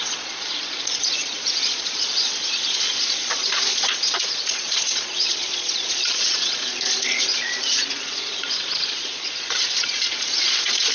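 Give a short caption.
Armfuls of cut grass rustling and crackling as they are handled and dropped as a mulch layer over planted potatoes.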